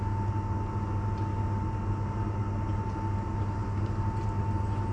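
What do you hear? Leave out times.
Steady machine hum with a constant high whine over it, unchanging throughout, and a few faint light clicks of a fork and knife on a ceramic plate.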